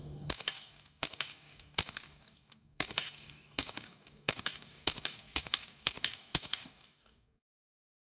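Suppressed .22 pistol firing supersonic rounds: about ten sharp shots in quick succession over some six seconds.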